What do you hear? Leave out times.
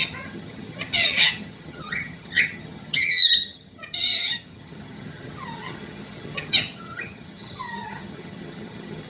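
A young green parakeet calling: a steady run of short chirps and squawks.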